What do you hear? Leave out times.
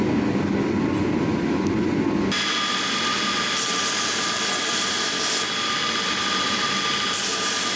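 A steady low roar.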